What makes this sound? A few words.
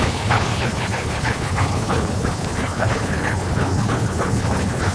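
dog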